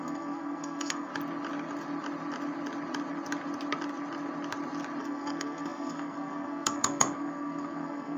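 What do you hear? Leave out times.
Steady electric hum of a running electric cooktop, with a few light clicks of a metal spoon against a glass bowl.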